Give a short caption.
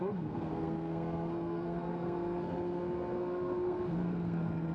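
Suzuki GSX750F's inline-four engine through a straight-pipe exhaust, heard from the rider's seat.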